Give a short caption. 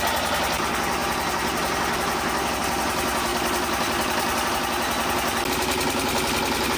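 Stationary single-cylinder diesel engine running steadily with a fast, even firing beat, driving a sugarcane juice crusher as cane is fed through its rollers.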